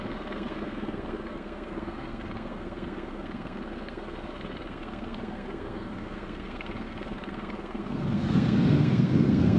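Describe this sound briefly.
Boeing 787 Dreamliner's Rolls-Royce Trent 1000 turbofan engines running as the jet taxis on the runway.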